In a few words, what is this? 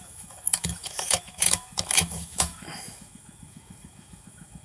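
air rifle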